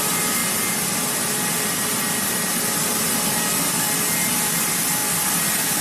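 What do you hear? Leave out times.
PET pelletizing extrusion line running: a steady loud mechanical din with a hiss and several steady whining tones from its motors.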